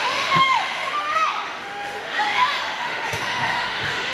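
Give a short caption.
Indoor volleyball rally in a large gym: the ball being struck several times in sharp hits, athletic shoes squeaking on the hardwood court, and players and spectators calling out, all with the echo of the hall.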